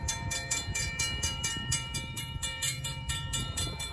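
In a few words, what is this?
crossing bell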